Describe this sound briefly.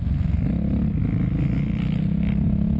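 Off-road dirt bike engine at race pace, recorded up close from a camera on the bike, its pitch rising and falling over and over as the throttle opens and closes. Rattle and scraping from the bike and the rough track run underneath.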